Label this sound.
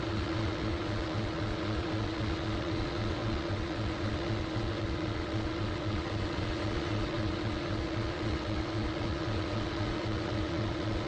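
diesel locomotive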